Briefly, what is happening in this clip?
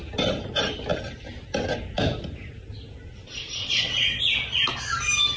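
Steel spatula stirring and scraping a thick meat curry in a metal cooking pot, with several sharp metal clinks of the utensil.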